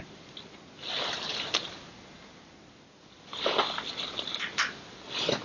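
Rustling and crackling of clothing and gear as seated people shift and handle a chest harness, in two stretches: briefly about half a second in, then longer from about three and a half seconds in.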